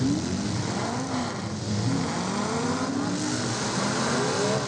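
Several demolition derby cars' engines revving at once, their pitches repeatedly sliding up and down.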